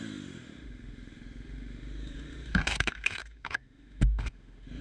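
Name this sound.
dirt bike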